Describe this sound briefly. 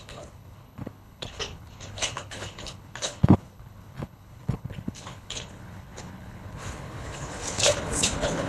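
Pink plastic treat ball being nosed and pawed along by a Siberian husky: irregular clicks, taps and short rattles as it rolls and knocks over concrete and grass.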